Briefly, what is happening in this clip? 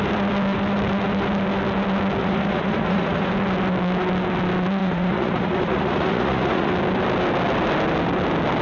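Electric motor and propeller of a small FPV model aircraft, heard close up from its onboard camera microphone. A steady, loud hum whose pitch dips and rises a few times as the throttle changes.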